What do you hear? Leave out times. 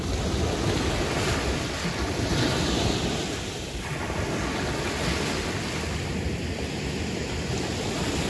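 Caribbean Sea waves breaking and washing back.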